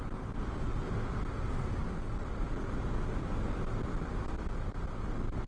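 Steady wind and road noise on the microphone of a moving Yamaha NVX motor scooter in traffic, dense and low, with no distinct engine note standing out.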